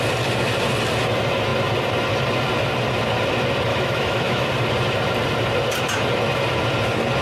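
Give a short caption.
Sliced mushrooms, leek and onion sizzling steadily in a cast-iron pot over a gas burner, with a few faint ticks.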